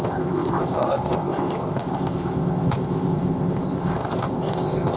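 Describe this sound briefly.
Steady hum of an airliner cabin's air system with two held tones, under the chatter of boarding passengers.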